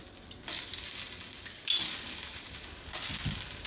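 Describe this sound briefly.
Salt water flicked by hand onto an upturned kadai heated on a gas burner, sizzling sharply in about four separate hisses that each die away: the sign that the pan is hot enough for rumali roti.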